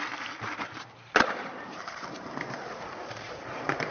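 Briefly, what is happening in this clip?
Skateboard wheels rolling on concrete, with several sharp wooden clacks of the board popping and landing.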